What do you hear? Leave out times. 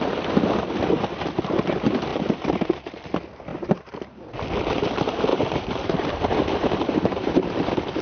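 Dozens of plastic-wrapped Oreo biscuit packets tumbling out of cardboard boxes onto a large aluminium platter and onto each other: a dense run of crinkling and clattering. It comes in three long pours.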